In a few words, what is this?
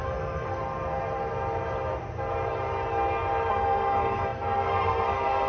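freight train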